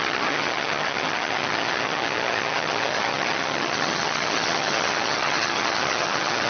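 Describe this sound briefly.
Model trains running on a large layout's tracks: a steady, continuous rumbling whir with no breaks.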